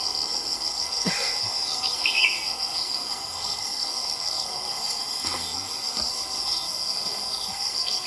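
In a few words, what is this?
insects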